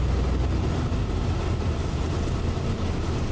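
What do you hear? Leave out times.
Hakodate streetcar running along its tracks, heard from inside the car: a steady low rumble.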